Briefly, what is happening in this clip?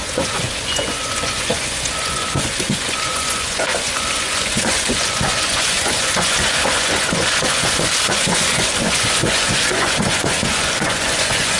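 Sausage slices, ham and chopped green onion sizzling in oil in a frying pan: a steady frying hiss with frequent sharp pops and clicks.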